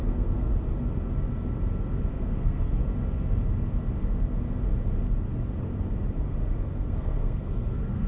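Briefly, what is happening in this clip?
Car cabin noise while driving: a steady engine drone and tyre rumble heard from inside the car.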